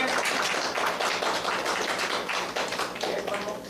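A small audience clapping, the applause thinning out and dying away near the end.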